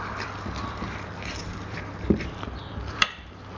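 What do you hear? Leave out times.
Wire whisk stirring thick cornmeal batter in a stainless steel bowl: a steady scraping, with several sharp clinks of the whisk against the metal.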